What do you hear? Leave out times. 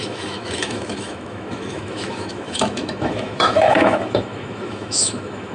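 Wire hand whisk clinking and scraping against a stainless steel bowl while mixing flour into wet batter.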